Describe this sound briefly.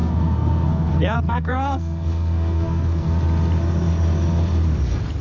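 A boat's motor is driven hard in reverse.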